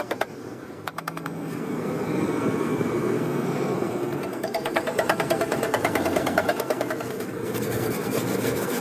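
Rapid runs of sharp metal clicks from a hand tool worked against an old radiator's top tank and core, densest and loudest in the middle, over a steady engine hum.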